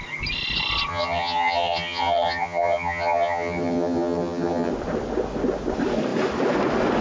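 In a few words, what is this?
frogs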